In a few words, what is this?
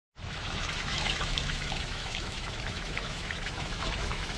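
water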